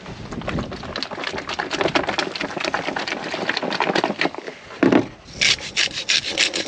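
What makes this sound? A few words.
spice grinder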